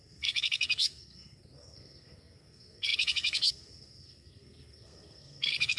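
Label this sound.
songbird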